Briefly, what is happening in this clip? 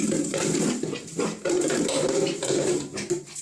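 Plastic bottle being batted and mouthed by a corgi puppy in a dry bathtub, clattering and scraping against the tub in quick, rapid knocks.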